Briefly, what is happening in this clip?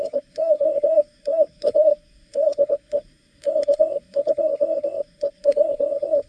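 Morse code from a Xiegu G90 transceiver: a single tone near 600 Hz keyed on and off in dits and dahs. Some stretches are the transmit sidetone as the paddle key sends, with dead silence between the elements. Others are received CW heard over a bed of band hiss through the radio's narrow filter.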